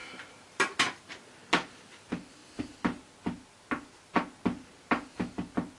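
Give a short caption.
Sharp plastic clicks and taps of a clear stamp, an acrylic stamp block and a plastic ink pad case being handled on a craft mat.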